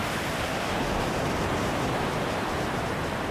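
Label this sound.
ocean surf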